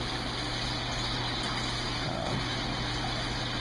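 Water running steadily into an acrylic aquarium sump as it is filled for a leak test, with a steady low hum underneath.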